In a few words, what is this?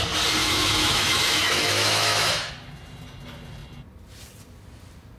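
machine noise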